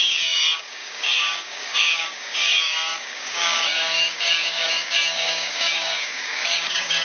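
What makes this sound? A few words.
angle grinder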